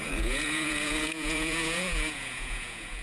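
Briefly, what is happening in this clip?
2013 KTM 250 SX two-stroke motocross engine, fitted with the red power-valve spring, heard from the rider's helmet under hard throttle.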